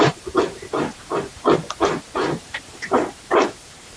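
A dog digging at a couch cushion: a faint, irregular run of short scraping sounds, about two or three a second.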